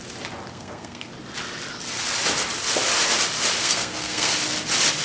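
Thin plastic bag crinkling and rustling as it is handled and opened, starting about two seconds in.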